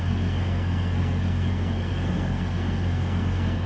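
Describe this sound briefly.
Northern class 195 diesel multiple unit running slowly into the platform on its underfloor diesel engines.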